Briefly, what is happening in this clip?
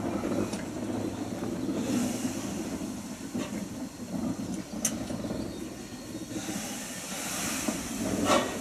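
Steam locomotive, a GWR 1600 class 0-6-0 pannier tank, moving slowly under steam.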